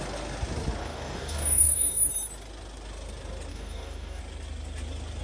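Street traffic with a heavy vehicle's engine running low and steady, and a short high hiss about two seconds in.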